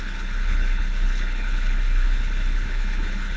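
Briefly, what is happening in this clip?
Sport-fishing boat's engine running steadily, a low rumble that swells and fades over a constant hum.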